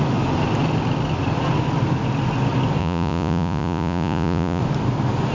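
Steady low rumble of motor traffic with an engine running nearby.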